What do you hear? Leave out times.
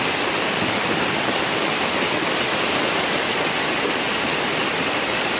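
Muddy floodwater of a river in flash flood rushing past in a steady, heavy torrent.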